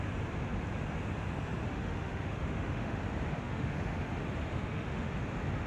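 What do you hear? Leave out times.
Steady rushing of flood-swollen, muddy river water.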